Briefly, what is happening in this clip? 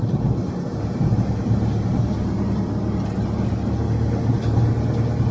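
Tatra T148 truck's air-cooled V8 diesel engine running steadily under way, heard from inside the cab, with scattered knocks and rattles over the rough track.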